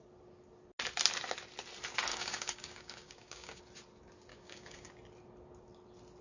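Plastic packet of shredded nori crinkling as it is handled and opened. It starts about a second in, is loudest for the next two seconds, then trails off into lighter rustles and ticks.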